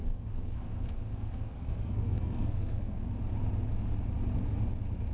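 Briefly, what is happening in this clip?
Cessna 172SP's Lycoming IO-360 four-cylinder engine and propeller running at low power after touchdown, heard inside the cabin as a steady low drone.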